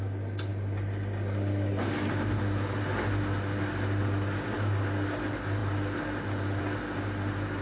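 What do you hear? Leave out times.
Hotpoint WMA30 washing machine turning its drum of wet laundry during the final rinse, a steady motor hum.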